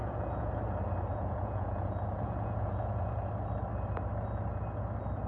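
Caterpillar 3406 diesel engine of an International 9300 semi truck running steadily at a low, even pace, with a single sharp click a little after three and a half seconds in.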